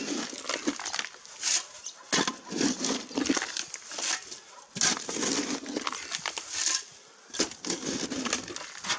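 Loose dry soil scraped and scooped out of a hole by hand with a plastic container: a run of scraping, crunching rustles with a few sharp knocks.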